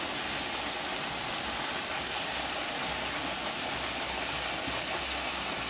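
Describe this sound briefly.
Steady rushing of water, an even hiss that holds at one level without a break.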